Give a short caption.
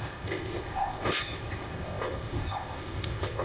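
Stainless-steel kitchen utensils (ladles, spoons, a tumbler) clattering and clinking against each other and a stone floor as a toddler handles and drops them, each knock ringing briefly.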